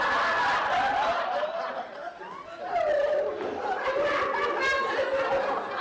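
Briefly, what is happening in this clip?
Studio audience laughing loudly.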